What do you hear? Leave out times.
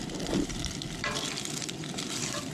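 An egg frying in oil in a cast iron skillet on a propane camp stove: a steady sizzle.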